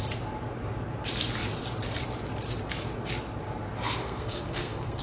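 Dry seasoning mix sprinkled by hand from a ramekin onto raw chicken pieces on a parchment-lined sheet pan: soft, irregular rustling hisses as pinches fall and fingers rub, over a faint steady low hum.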